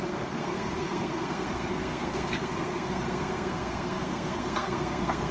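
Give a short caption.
JCB backhoe loader's diesel engine running steadily while the machine works, with a few faint clicks over it.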